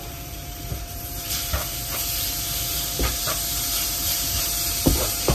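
Diced lamb sizzling in hot oil in a frying pan with fried onions and spices, the sizzle rising about one and a half seconds in and then holding steady as the lamb releases its water. A few light knocks of a wooden spatula stirring it near the end.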